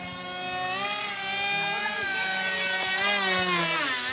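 Motor of a radio-controlled Su-37 model jet in flight, a whine whose pitch slides up and down and wavers quickly near the end, with a steady high-pitched tone underneath.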